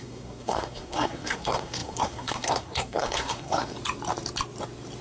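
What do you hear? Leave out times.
Close-up chewing of raw candle whelk slices, firm and crunchy.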